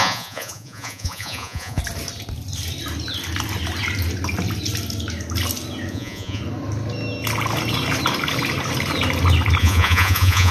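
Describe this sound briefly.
Water running from a tap into a plastic bottle and a bucket as the bottle is rinsed out, splashing and gurgling.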